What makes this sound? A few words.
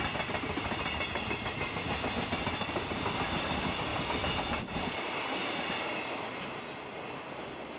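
freight train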